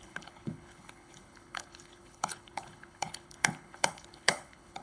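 Metal spoon stirring thick flour-and-milk batter in a glass bowl, clinking against the glass in about a dozen irregular sharp knocks. The loudest knocks come about three and a half to four and a half seconds in.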